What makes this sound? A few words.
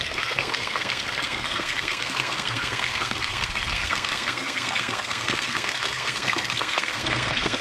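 running water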